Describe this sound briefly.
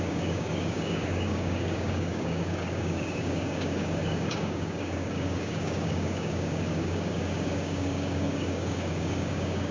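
Heavy diesel machinery running steadily: the engine drone of large Hitachi EX1200 excavators on a floating crane working coal in a barge, a continuous low hum.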